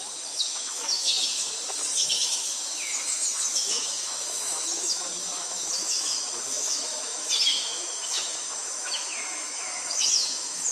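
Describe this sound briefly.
Forest ambience.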